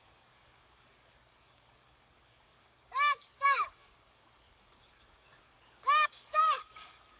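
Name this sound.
goose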